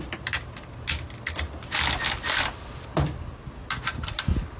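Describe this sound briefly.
Cordless Milwaukee ratchet running in short bursts, spinning the bolts of an AP Racing two-piece rotor down to snug, not to torque. Between runs come small clicks and taps of the bolts, nuts and washers being handled.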